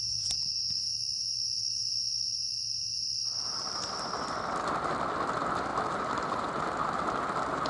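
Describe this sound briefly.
Steady high trill of night insects over a low hum.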